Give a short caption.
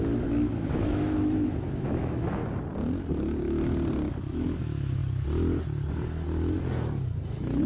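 A stock Honda CRF110F's small air-cooled four-stroke single-cylinder engine revved hard and eased off again and again as the bike is ridden hard over a dirt track, its pitch climbing and dropping over and over, with occasional knocks from the chassis.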